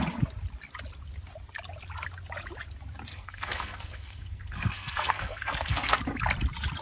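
Shallow muddy water in a rice-paddy channel sloshing with small irregular splashes as feet and hands move through it.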